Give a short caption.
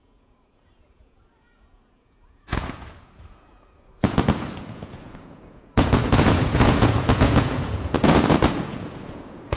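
Daytime fireworks display. After a quiet start come two single shell bursts.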